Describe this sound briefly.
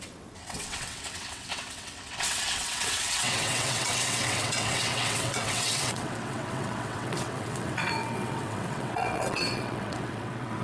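Scallions sizzling in hot oil in a small saucepan on a gas stove, with stirring.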